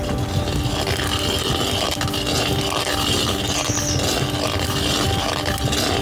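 A long metal spatula scraping and stirring thick, simmering pomegranate paste around a black iron pot, with irregular scrapes and clicks against the pot.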